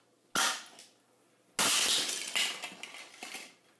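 A sneaker stomping on a cheap plastic G-scale toy locomotive: two sharp cracking impacts, about half a second in and again about one and a half seconds in. The second is followed by a clatter of breaking and scattering plastic pieces, and a smaller knock comes near the end.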